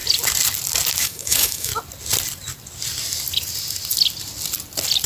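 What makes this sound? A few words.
straw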